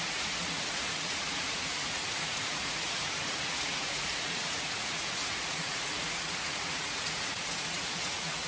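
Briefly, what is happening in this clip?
Heavy rain falling steadily, an even hiss with the odd distinct drop.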